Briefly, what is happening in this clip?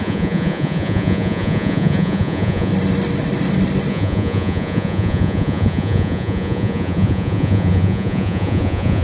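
Compact rice combine harvester's engine and threshing machinery running steadily as it cuts rice.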